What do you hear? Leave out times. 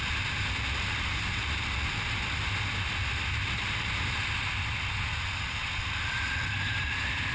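Wind rushing over a skydiver's head-mounted camera during flight under an open parachute canopy: a steady low rumble with hiss.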